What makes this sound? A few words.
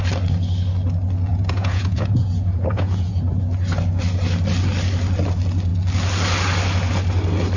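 sponge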